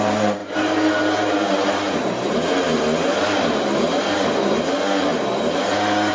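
Motorized powder sprayer running with a steady droning hum as it blows Stalosan hygiene powder over the poultry litter. The sound drops out for a moment about half a second in, and through the middle its pitch wavers up and down.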